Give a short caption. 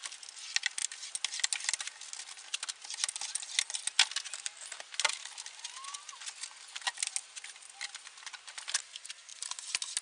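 Many quick small clicks, taps and light metallic clinks of hand work with a can-fed applicator gun, its trigger and fittings being worked and handled.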